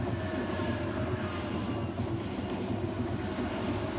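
ICE high-speed electric train passing close by, a steady rumble of wheels on the rails as its cars go past.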